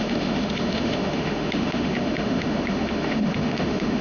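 A baby mini dwarf rabbit chewing dry hay and dried vegetables: faint, irregular crunching clicks, a few a second.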